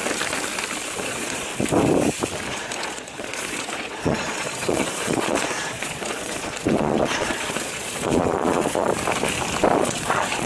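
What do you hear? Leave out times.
Mountain bike riding over a rough forest trail.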